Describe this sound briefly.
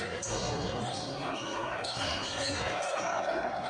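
Live basketball game sound in an echoing gymnasium: a ball bouncing on the hardwood floor amid players' and spectators' voices. The sound changes abruptly a few times where game clips are cut together.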